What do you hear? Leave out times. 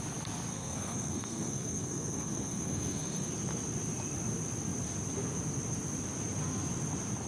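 Steady high-pitched insect chorus, two unbroken shrill tones.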